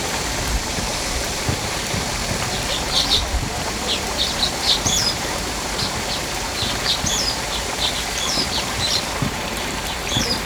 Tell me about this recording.
Cicadas and Stream, Rode NT4+Zoom H4n